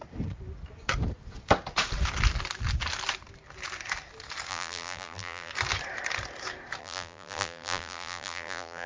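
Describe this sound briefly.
Plastic wrappers of Mosaic trading-card cello and hanger packs crinkling and tearing as packs are opened and cards are handled.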